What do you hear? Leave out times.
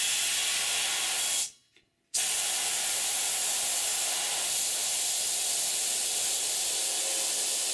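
A jet of compressed air hissing at a hard-drive-platter Tesla turbine that stays still under its load.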